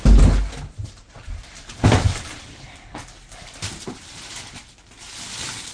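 Plastic-wrapped hard-shell carry-on suitcase being lifted out of its cardboard box and set down. A heavy thump comes just after the start and a sharper knock about two seconds in, with the plastic wrap rustling.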